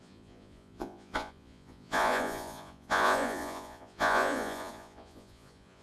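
Electric spice grinder pulsed three times, about a second each, blitzing dried herbs and spices into powder. Each burst starts suddenly and fades. Two short clicks come just before, as the lid is pressed down.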